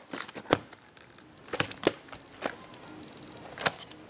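A plastic VHS clamshell case being handled and opened on a wooden floor: a few sharp plastic clicks and knocks spread over the seconds, the loudest near the end.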